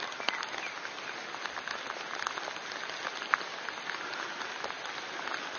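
Rain falling steadily: an even hiss with scattered sharp taps of individual drops.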